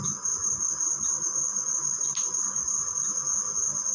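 A soft thud at the very start as the feet come down to the floor out of a headstand, then a steady high-pitched trill throughout, with one sharp click a little past halfway.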